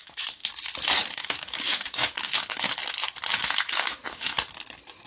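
Foil Yu-Gi-Oh booster-pack wrapper crinkling as it is torn open by hand and the cards are pulled out: a dense run of crackles that trails off near the end.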